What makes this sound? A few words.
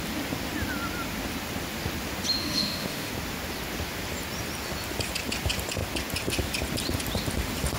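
horse hooves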